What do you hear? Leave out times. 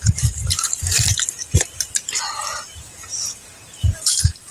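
Close-up biting and chewing of crisp green mango: irregular crunches and mouth sounds, one after another.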